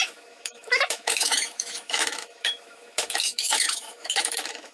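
Metal spoon scraping and clinking against the inside of an aluminium pressure cooker as cooked chicken hearts are stirred in their liquid, in a rapid series of short, squeaky strokes.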